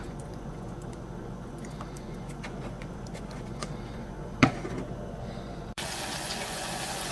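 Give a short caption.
French fries deep-frying in an electric deep fryer.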